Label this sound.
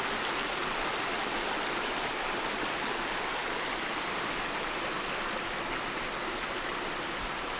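stream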